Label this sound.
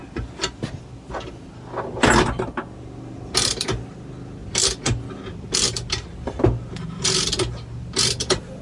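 wrench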